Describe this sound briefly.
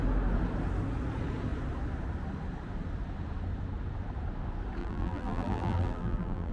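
City road traffic: cars driving past one after another on the street alongside, a continuous rumble of engines and tyres that swells now and then as a car goes by.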